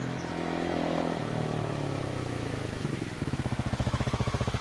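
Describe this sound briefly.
Husqvarna motorcycle engine running steadily.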